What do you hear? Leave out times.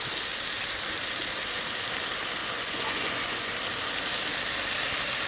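Chopped onions frying in oil in a pot for pilau.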